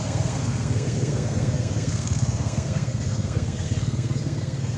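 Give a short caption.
Steady low engine drone, as of a motorbike running nearby, holding the same pitch throughout.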